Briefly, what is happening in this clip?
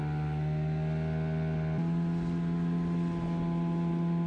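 Small outboard motor running at steady speed, pushing an inflatable dinghy along.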